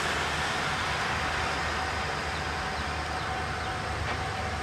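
Diesel locomotives of an approaching freight train, heard at a distance as a steady low rumble under an even hiss, with one thin steady tone held throughout.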